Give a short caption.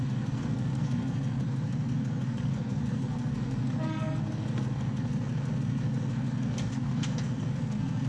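Diesel railcar running along the track, heard from beneath the carriage: a loud, steady, heavy rumble of the running gear and wheels on the rails.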